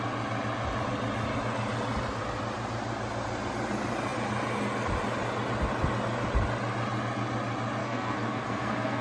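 Vintage Gambles Coronado table fan running at its single speed: a steady motor hum under an even rush of air from the blades, with a few short low thumps a little past the middle.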